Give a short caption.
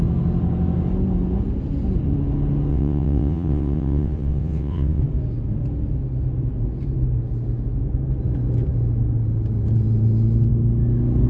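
2003 Subaru Impreza WRX STI's turbocharged flat-four engine at speed on a race track, its pitch climbing and dropping again and again as the car accelerates through the gears and slows for corners.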